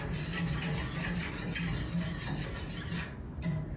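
A whisk scraping around the bottom of a saucepan of milk and coarse-ground einkorn, a soft rasping stroke about two or three times a second, fading near the end.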